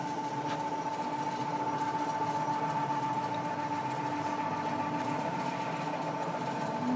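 DTJ-C semi-automatic capsule filling machine running: a steady motor hum with a high whine that holds one pitch.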